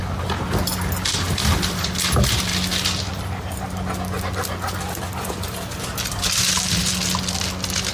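A dog panting, with scattered knocks and one heavier thump about two and a half seconds in as it climbs out of the water-filled stock tank.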